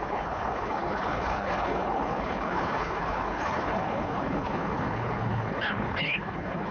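Road traffic on a busy multi-lane city street: a steady wash of car engines and tyres. Two short high-pitched chirps cut through near the end.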